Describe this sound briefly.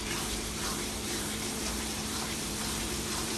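Chana dal masala sizzling in a black wok while a flat metal spatula stirs it.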